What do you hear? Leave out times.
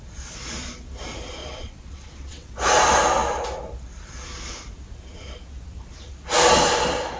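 A person breathing hard with exertion during a weights exercise.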